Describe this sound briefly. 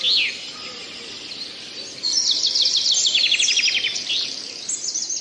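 European robin singing high trilled phrases; after a short silence a dog barks over and over in a long run of short barks.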